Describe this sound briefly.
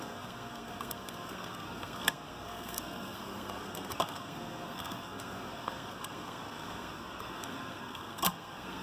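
Small metal clicks and scrapes of a test light's probe tip and a small screwdriver picking at the melted fuse remains in a car amplifier's fuse holder, over a steady background hiss. Three sharper clicks stand out.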